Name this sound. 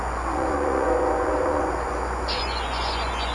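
train horn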